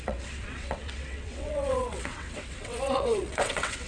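Short exclamations from people nearby, then a sharp clack with a few smaller knocks near the end: a skateboard deck and wheels hitting a hard floor as the rider loses his balance and steps off.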